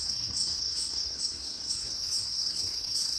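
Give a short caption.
Insects trilling.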